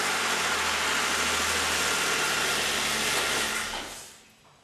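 Car engine catching after a start and idling steadily for about three and a half seconds, with a steady low hum. Near the end it is switched off and runs down.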